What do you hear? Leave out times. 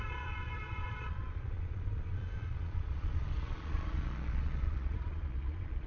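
Inside a car crawling through city traffic: steady low engine and road rumble.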